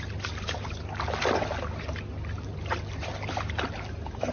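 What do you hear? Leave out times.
Water splashing and dripping as a wet mesh keepnet is pulled and handled in a river, with scattered sharp splashes and knocks over the steady rush of flowing water.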